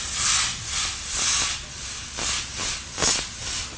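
Airbrush spraying black paint in about eight short hissing bursts, started and stopped with each stroke while a name is lettered onto a T-shirt.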